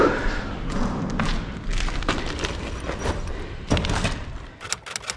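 Footsteps crunching and thudding over grit and debris on a concrete floor. Near the end a quick run of sharp clicks begins.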